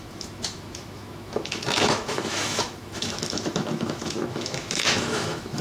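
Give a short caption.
A cardboard shipping box being opened by hand: packing tape slit and torn, cardboard flaps rustling and scraping.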